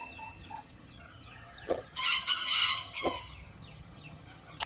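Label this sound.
rooster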